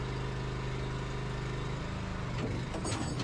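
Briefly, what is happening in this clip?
Scattered metal knocks and clanks.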